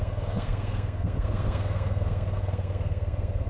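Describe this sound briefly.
Honda Super Cub C125's single-cylinder engine running steadily at an even pitch.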